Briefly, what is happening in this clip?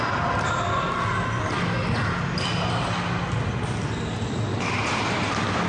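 Basketballs bouncing on a gym floor during practice, with scattered short, sharp thuds and brief high squeaks of sneakers, in a large echoing gym.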